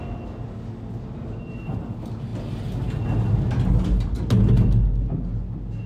Elevator Noise - Attempt 2
Elevator ding and doors opening
closing, college, commercial-elevator, ding, door, doors, dorm-building, elevator, lift, machinery, opening